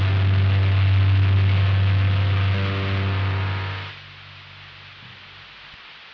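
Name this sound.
amplifier hum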